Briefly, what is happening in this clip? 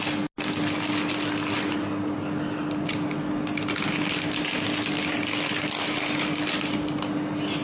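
Light crinkling and clicking as hands place Oreo biscuits into a foil-lined cake tin, brushing the aluminium-foil lining, in two spells of handling, over a steady low hum.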